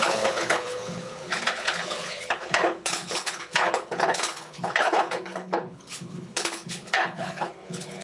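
Steel pipe clamps being released and lifted off a glued wooden frame: irregular metallic clanks and clicks of the pipes and clamp jaws against each other and the workbench.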